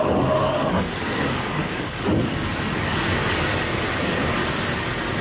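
Steam locomotive Flying Scotsman, an LNER A3 Pacific, giving a steady harsh rush of escaping steam as the driver opens the regulator to start away, with two brief swishes in the first half.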